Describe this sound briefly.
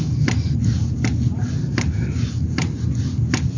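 Hand-pumped grease gun forcing grease through a quick-connect coupler into a grease fitting.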